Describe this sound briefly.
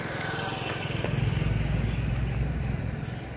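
A motorcycle passing close by.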